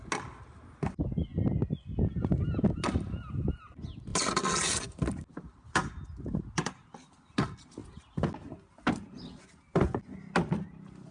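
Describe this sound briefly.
Stunt scooters ridden on concrete: wheels rolling and scraping, broken by many sharp clacks and slaps as decks and wheels land, hit ledges and hop onto a wooden pallet.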